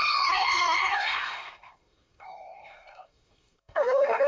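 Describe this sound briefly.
Motorola MS150 mobile phone's built-in nature-sound ringtones, recorded straight from the phone's audio output: a stream's rushing with cicadas buzzing.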